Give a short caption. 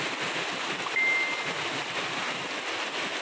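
Heavy rain falling steadily, a dense even hiss.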